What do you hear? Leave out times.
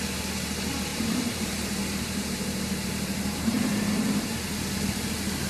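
Mack garbage truck's engine running steadily at low speed as it rolls through a wheel-wash system, over a constant hiss of water jets spraying its wheels and undercarriage.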